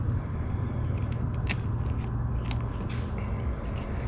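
Hand fillet knife cutting a fillet from a black crappie, with a few small crackling, crunching clicks as the blade works through skin and along the bones.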